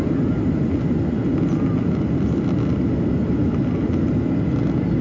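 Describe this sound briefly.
Steady cabin noise inside a Boeing 737-800 in flight: the deep, even rumble of its CFM56 jet engines and the airflow over the fuselage, heard from a window seat over the wing.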